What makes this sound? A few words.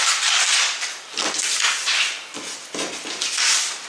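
paper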